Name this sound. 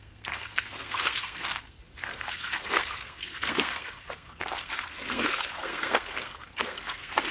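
wading splashes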